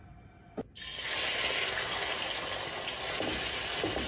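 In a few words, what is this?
frying steak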